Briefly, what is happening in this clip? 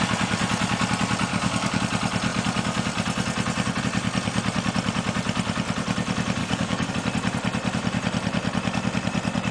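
1982 Suzuki GSX250's parallel-twin four-stroke engine idling steadily.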